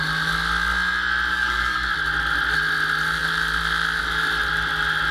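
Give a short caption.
Sport motorcycle engine heard from on board during a track lap.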